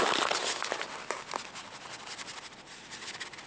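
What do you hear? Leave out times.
A plastic bag crinkling and rustling as groundbait is handled, with small clicks.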